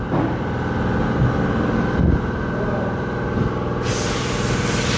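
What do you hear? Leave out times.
A steady mechanical hum holding one pitch.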